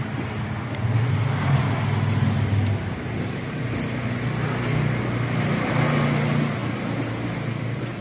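Low engine rumble of a passing motor vehicle, louder from about a second in and easing near the end.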